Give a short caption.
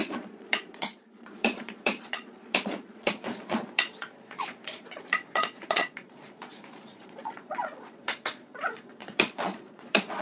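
Oak rounds being moved about in a pickup truck bed.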